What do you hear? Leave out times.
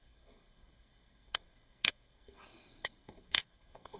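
Computer mouse button clicking while a picture is dragged to adjust it: a single click.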